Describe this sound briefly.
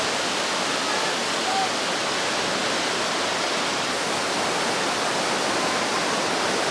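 Waterfall pouring onto rocks close by: a steady, even rush of white water that does not change.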